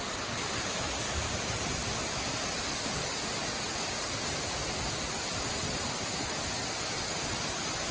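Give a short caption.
Waterfall pouring over rock ledges into a rocky creek.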